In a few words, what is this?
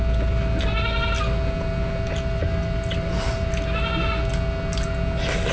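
animal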